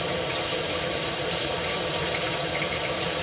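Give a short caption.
Flour-battered gurami fish pieces deep-frying in hot oil in a wok: a steady sizzle.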